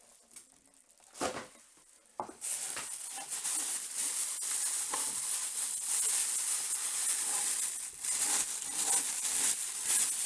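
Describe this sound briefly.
Thin plastic bag crinkling and rustling as hands unwrap a packed toy piece.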